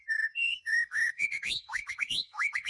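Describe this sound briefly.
White-rumped shama singing fast trills and high whistles.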